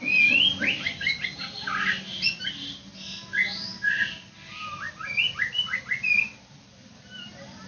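Songbird chirping and whistling in a quick run of short notes that glide up and down, thinning out near the end, over a low steady hum.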